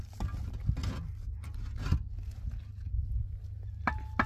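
Concrete blocks handled and set onto a block wall: scattered scrapes and knocks of block on block over a low steady rumble. Near the end come two sharp knocks close together, followed by a brief ringing note.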